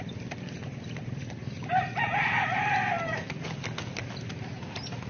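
A rooster crowing once, faintly, starting about two seconds in and lasting about a second and a half.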